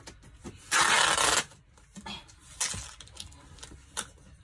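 Packing tape pulled off the roll in one loud, noisy rip about a second in, followed by scattered taps and rubs of hands pressing the tape down on a cardboard box.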